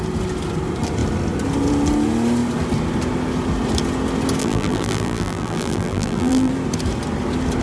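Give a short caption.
2009 Porsche Cayman's flat-six engine heard from inside the cabin, driven hard from a standing start: its pitch climbs and falls again and again as the car accelerates and lifts between corners. A steady rush of noise runs underneath.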